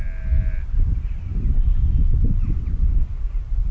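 Wind buffeting the microphone in irregular gusts, a heavy low rumble throughout. A brief high-pitched tone sounds at the very start and lasts under a second.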